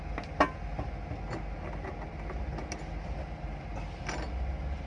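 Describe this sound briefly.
Steady low drone of an engine running. Scattered clicks and knocks.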